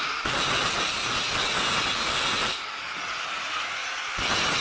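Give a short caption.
Handheld angle grinder grinding the welded iron bars of a window grill: a steady harsh metal-grinding whine.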